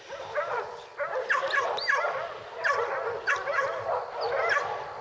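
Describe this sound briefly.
Pack of hog-hunting dogs baying: many short overlapping barks and yips, one after another without a break. This is the sound of the dogs holding hogs at bay.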